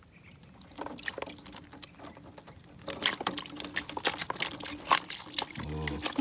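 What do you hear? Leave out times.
Water pouring and dripping off a lifted wire-mesh fish trap, with the mesh rattling and clicking as it is handled and shaken out over a net basket.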